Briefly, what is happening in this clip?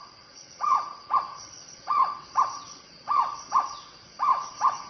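Jungle owlet calling.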